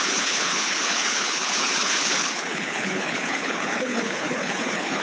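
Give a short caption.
Typhoon wind and rushing water on amateur recordings, with wind buffeting the microphone.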